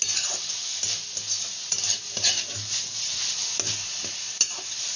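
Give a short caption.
A spatula stirring and scraping a mash of fried banana flower, boiled potato and peas around a hot metal wok, with frequent clicks of the spatula against the pan over a steady sizzle of frying oil.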